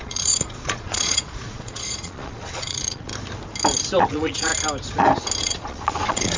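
A ratcheting wrench clicking in repeated strokes as it tightens the outer lock nut on a heavy truck's rear wheel-bearing hub, with two louder moments about three and a half and five seconds in.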